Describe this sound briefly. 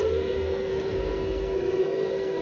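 Electric go-kart motors whining.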